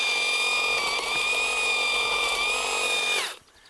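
EGO Power+ HT6500E cordless hedge trimmer running at a steady whine while its blades cut into thicker spruce branches, with a couple of clicks and a brief dip in pitch about a second in as a branch is cut. The motor cuts off abruptly shortly before the end.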